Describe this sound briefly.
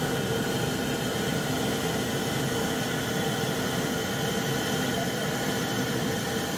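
Cabin noise inside an Embraer ERJ-145 regional jet climbing after takeoff: a steady rush of air and rear-mounted turbofan engine noise with a low hum.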